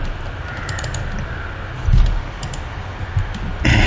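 A few faint, scattered computer mouse and keyboard clicks, with a soft low thump about two seconds in and a louder knock just before the end.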